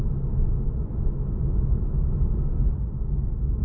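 Porsche 911's flat-six engine and tyre noise at steady cruising speed, heard from inside the cabin as a continuous low drone.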